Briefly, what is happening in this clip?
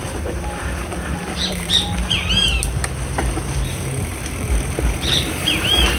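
Mountain bike rolling along a dirt trail, its tyres giving a steady low rumble, with short high arched chirps now and then.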